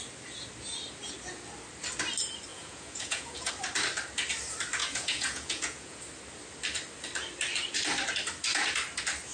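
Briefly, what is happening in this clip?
Small plastic LEGO pieces clicking and tapping as they are handled and pressed together: faint, irregular clicks.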